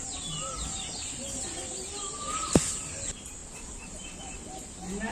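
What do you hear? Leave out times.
Rural yard ambience.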